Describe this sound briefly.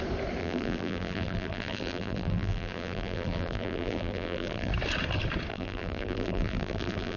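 Mountain bike ridden fast along a dirt forest trail: constant wind rushing on the camera microphone and tyre rumble, broken by frequent sharp rattles and knocks as the bike hits bumps.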